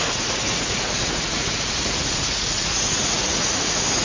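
Compressed-air blow gun blasting through the fins of a car air-conditioning condenser, a loud, steady hiss with a high whistle, blowing cleaning solvent and grime out of the core.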